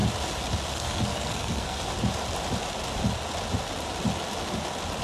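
Heavy rain drumming on a car's roof and windshield, heard from inside the car, over a low engine rumble. Windshield wipers thump about once a second as they sweep.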